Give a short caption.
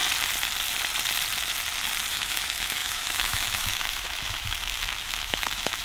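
Venison steaks searing in hot oil in a cast-iron skillet over campfire coals.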